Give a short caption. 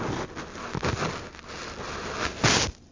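Irregular rustling and crackling close to the microphone, with a few sharper, louder bursts.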